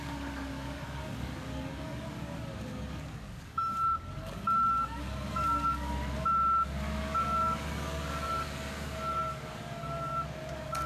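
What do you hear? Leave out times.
Case 590 backhoe loader's diesel engine running as the machine moves through mud.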